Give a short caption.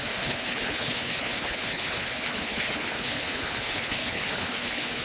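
Vegetable washing and sorting line running steadily: a constant motor hum with one steady low tone under an even hiss of spraying water.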